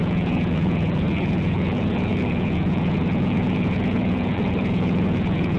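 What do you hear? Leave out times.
Cessna 150's four-cylinder Continental O-200 engine and propeller droning steadily at climb power, heard from inside the cabin while climbing out after takeoff.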